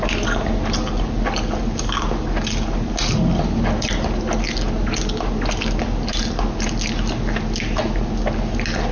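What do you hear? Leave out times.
Close-up chewing of a mouthful of mutton biryani.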